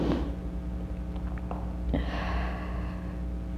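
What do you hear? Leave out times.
A woman's breathing close on a lavalier microphone during a pause in dramatic speech.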